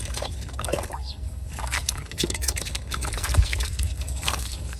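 Hands sloshing and splashing through shallow muddy water and mud, groping for fish, in a run of irregular small splashes and drips.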